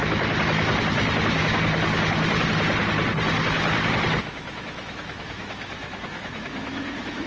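Helicopter rotor chopping loudly and steadily, cutting off suddenly about four and a half seconds in. A quieter low hum follows.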